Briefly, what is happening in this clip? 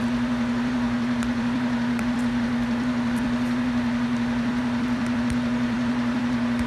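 A steady low hum at one pitch throughout, with three faint clicks of small metal jewelry pieces being worked apart between the fingers.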